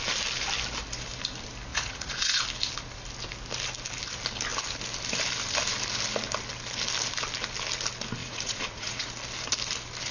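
Hands in thin plastic gloves pull apart a crisp fried spring roll, making a continuous dense crackle of many small crisp snaps with glove crinkling, under a low steady hum.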